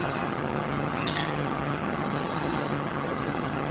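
Spoon spreading tomato sauce over pizza dough in a pan: quiet, soft rubbing and scraping, with a small click about a second in.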